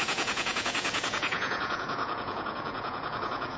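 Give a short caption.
Spirit box sweeping through radio frequencies: a steady, rapid, evenly chopped static hiss.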